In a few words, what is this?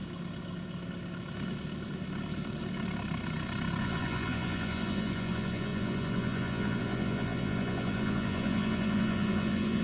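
tractor engine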